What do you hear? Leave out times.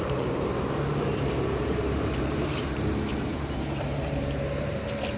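Small boat's engine running steadily as the boat moves along the water.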